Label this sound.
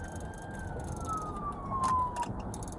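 siren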